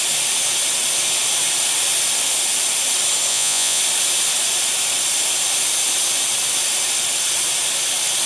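Hot air rework station blowing a steady hiss of air while desoldering a shorted chip from a laptop motherboard.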